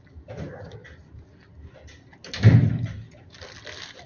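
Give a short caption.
Dog sniffing and snuffling along the kennel floor while searching for treats.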